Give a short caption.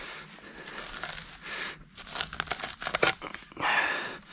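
A shovel digging into a muddy creek bank through matted dry grass: irregular scrapes and crunches of the blade, with dry grass stems rustling and tearing.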